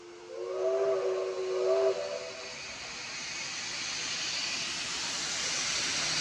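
R-class Hudson steam locomotive whistle sounding a chord of several notes, swelling twice before it stops about two and a half seconds in. Steam hiss then builds and grows steadily louder as steam blows from around the cylinders.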